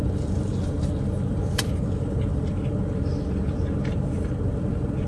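Steady low rumble of a car idling, heard inside its cabin, with one sharp click about two seconds in and faint chewing sounds.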